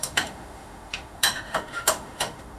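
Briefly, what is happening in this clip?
Metal parts of a motor mount bracket clinking, tapping and knocking against each other as they are fitted by hand to a milling machine's head.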